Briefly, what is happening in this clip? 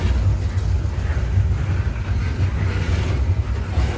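CSX coal train cars rolling past close by: a steady low rumble of steel wheels on the rails with ongoing clatter.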